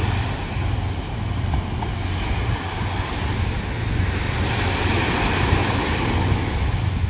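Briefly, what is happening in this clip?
Steady outdoor wind noise on the microphone, an even low rumble with a hiss above it.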